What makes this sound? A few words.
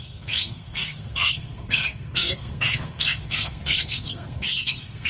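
baby monkey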